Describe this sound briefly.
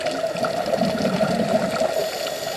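Scuba diver breathing through a regulator, heard underwater through a camera housing.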